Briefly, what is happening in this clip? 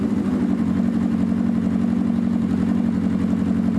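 Suzuki GS550 air-cooled inline-four motorcycle engine idling steadily while its carburettors are tuned at idle, with cylinder four's mixture too lean.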